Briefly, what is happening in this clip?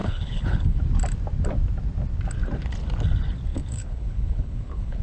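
Steady low wind and water noise on a fishing-rod-mounted camera, with scattered clicks and knocks from the rod and reel as the line is worked after a cast.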